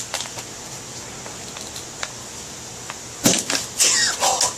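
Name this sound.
plastic bottle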